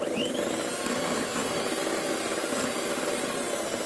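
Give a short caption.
Electric hand mixer running its twin beaters through cake batter in a glass bowl.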